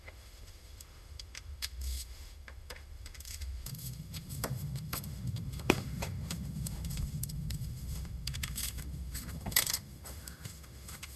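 Metallic clicking and rattling of a hand tool working loose the bolts of a diesel engine's lower timing-belt cover. A denser low rubbing rumble runs through the middle, with a couple of sharper clicks.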